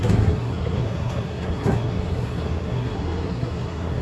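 Vendo V-Max 721 vending machine running with a steady low mechanical hum, with a light knock near the start and another about two seconds in.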